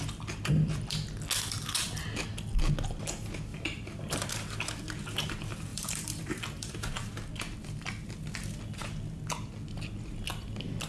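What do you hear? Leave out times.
Close-miked mouth sounds of eating: chewing and biting with many short wet clicks and occasional crunches, from a man eating a curry meal and raw salad by hand.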